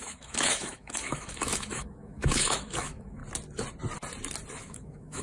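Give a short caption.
Hands squeezing, folding and pressing slime: irregular sticky pops and crackles as air pockets burst. The pops come in uneven clusters, some sharp and loud.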